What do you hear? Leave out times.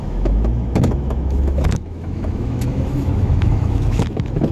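Road noise inside a moving car: a steady low rumble of tyres and engine.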